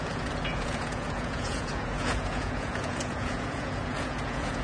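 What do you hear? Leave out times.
Steady machine hum with a constant low tone, and a few sharp clicks and taps from a handheld battery strapping tool being worked on plastic strap.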